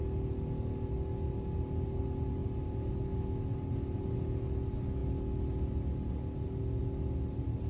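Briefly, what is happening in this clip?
Airbus A350's Rolls-Royce Trent XWB turbofan engines at take-off power, heard from inside the cabin: a loud, steady low rumble with a constant hum over it.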